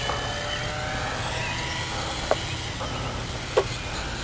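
Distant Nitroplanes 800mm Corsair RC plane's electric motor and propeller whining faintly, its pitch drifting slightly, over a low steady hum. Two short clicks come about two and a half and nearly four seconds in.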